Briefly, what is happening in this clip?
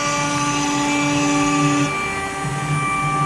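ATC CNC router's spindle running with a steady high whine of several tones while the head works a wooden board, the drive motors humming with a pulsing beat underneath.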